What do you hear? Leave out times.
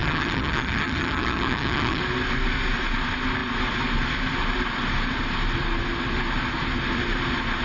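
Ski-Doo 600 X-RS snowmobile running along the trail at speed, its engine drone mixed with track and wind noise.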